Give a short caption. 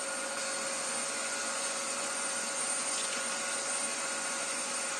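VonHaus 1200W cyclonic bagless cylinder vacuum cleaner running steadily: an even rush of airflow with a steady motor whine.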